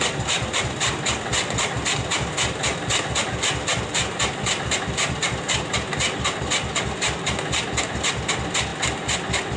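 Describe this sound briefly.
A tractor-driven chaff cutter chopping green fodder.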